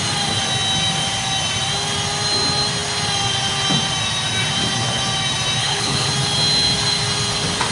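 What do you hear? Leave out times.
High-speed electric rotary carving tool with a small bit, running steadily with a high whine while texturing hair detail into wood. Its pitch wavers slightly as the bit works.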